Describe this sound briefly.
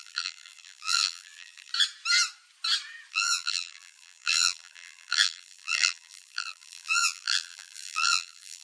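Purple swamphen calling.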